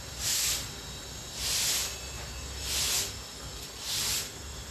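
Long-handled straw broom sweeping tiled paving: four swishing strokes, about one every second and a quarter.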